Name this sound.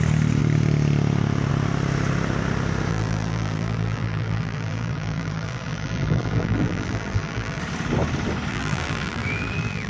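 vehicle engine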